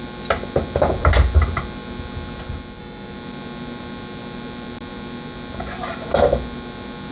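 Light clicks and taps of a ruler and pencil being handled on a wooden workbench while a board is measured and marked. One sharper knock comes about six and a half seconds in, and a steady electrical hum runs underneath.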